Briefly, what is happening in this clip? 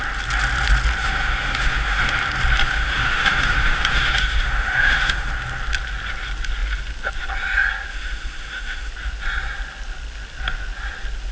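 Skis sliding and hissing through soft snow, with wind rumbling on the helmet camera's microphone.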